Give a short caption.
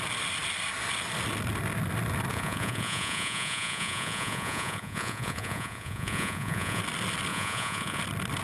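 Loud, steady rush of freefall wind buffeting a skydiver's body-mounted camera, a deep roar without pauses.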